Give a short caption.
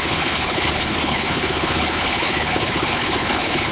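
A log band sawmill running, its band saw blade cutting a plank off a log with a steady, loud machine hum and sawing noise.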